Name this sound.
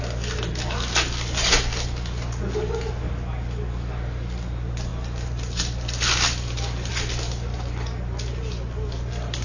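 card pack wrapper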